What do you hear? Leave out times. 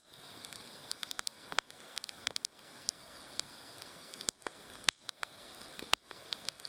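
Hardwood bonfire crackling, with frequent sharp pops at irregular intervals, over the steady rush of a mountain stream. Insects chirp throughout in a high, pulsing trill.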